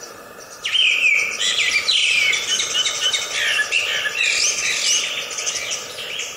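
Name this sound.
bird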